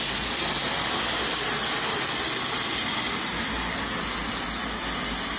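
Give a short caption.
Lesli 'Colour Sprüher' handheld firework fountain burning with a steady rushing hiss as it sprays sparks and coloured stars.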